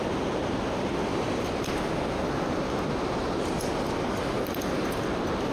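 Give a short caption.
Steady rushing of fast river current flowing around a rock close by, with a few faint clicks.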